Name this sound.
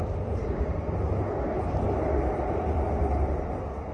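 train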